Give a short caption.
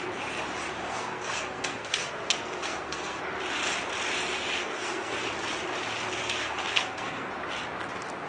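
Steady outdoor city background noise: a constant low hum of distant traffic and machinery with a faint drone held underneath.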